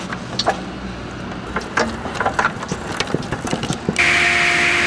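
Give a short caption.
Split firewood clattering, a quick run of wooden knocks and clicks.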